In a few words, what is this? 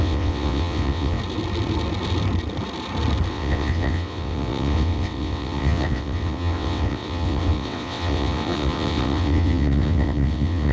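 wind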